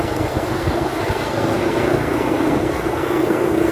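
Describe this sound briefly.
Steady traffic rumble and wind noise on the microphone of a moving bicycle.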